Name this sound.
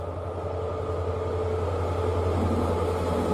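freight train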